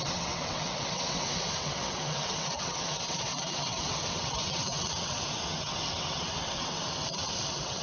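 Hkp 14 (NH90) military helicopter's turbine engines running steadily on the ground, a constant rushing whine.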